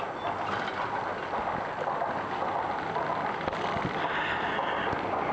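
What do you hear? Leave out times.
Steady noise of a metro station concourse and escalator.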